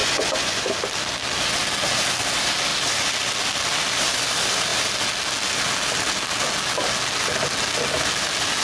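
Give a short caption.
Chili sauce sizzling in a hot frying pan of fried soy crumbles, stirred and scraped through with a wooden spoon.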